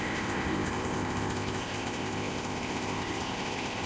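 Exmark walk-behind lawn mower's engine running steadily at an even speed.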